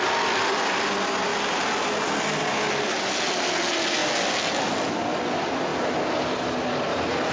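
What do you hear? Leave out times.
A pack of dirt-track race trucks running together, many engines at once, their pitch rising and falling as the drivers accelerate down the straights and lift for the turns.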